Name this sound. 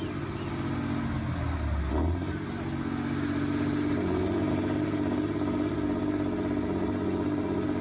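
car engine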